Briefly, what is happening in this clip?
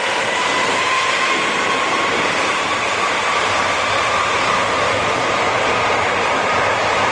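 Jet engines of a twin-engine widebody airliner (Turkish Airlines Airbus A330) running over a steady rush of engine noise.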